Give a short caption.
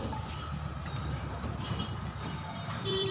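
Steady low traffic rumble with a vehicle horn honking.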